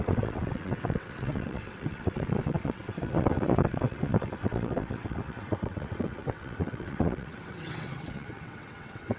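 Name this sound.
wind noise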